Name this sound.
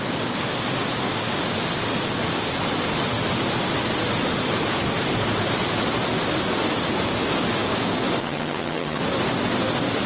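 waterfall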